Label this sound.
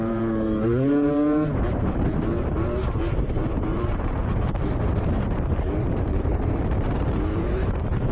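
scooter engine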